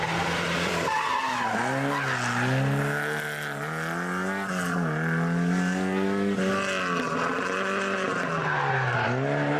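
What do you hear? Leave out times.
Historic rally cars' engines revving hard and lifting off through tight hairpin corners.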